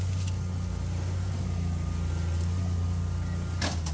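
Steady engine drone of a side-by-side UTV driving through brush, heard from its cab. A single sharp snap or knock comes near the end.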